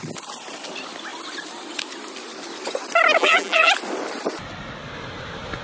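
Two short, loud, wavering animal calls in quick succession about three seconds in, over a steady outdoor hiss.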